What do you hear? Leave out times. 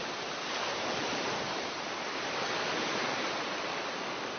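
Ocean surf.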